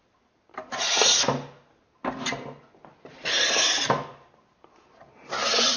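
Wide flexible steel skimming blade scraping wet joint compound across paper drywall tape, in about four separate strokes of half a second to a second each, feathering the compound over the tape.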